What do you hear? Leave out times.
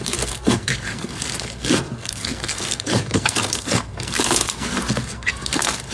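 Slime being pressed and poked by hand, giving a dense run of crackling pops and clicks as the air bubbles trapped in it burst.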